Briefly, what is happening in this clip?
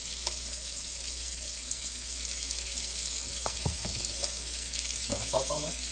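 Kitchen faucet running steadily into a stainless steel sink while soapy shoelaces are rubbed by hand under the stream.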